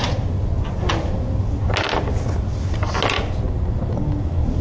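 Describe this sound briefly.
Dominoes being laid down on a wooden table during a game of 42, each tile landing with a short, sharp clack.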